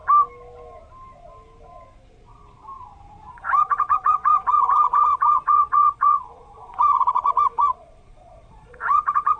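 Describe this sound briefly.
Zebra dove (perkutut) singing.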